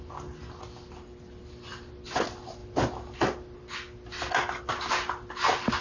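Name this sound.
item handling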